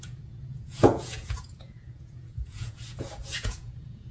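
Chef's knife slicing through cooked beef and tapping down on a plastic cutting board: a few separate strokes, the loudest about a second in and a quick cluster of three or four around three seconds in, over a faint low steady hum.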